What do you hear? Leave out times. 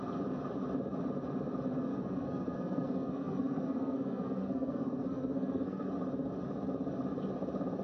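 Military helicopter's turbine engines and rotor running in flight, heard from inside the cabin as a loud, steady whine and drone.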